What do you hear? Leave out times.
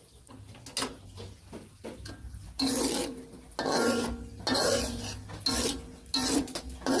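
Metal spatula scraping and knocking around a steel wok while stirring, the pan ringing after each stroke.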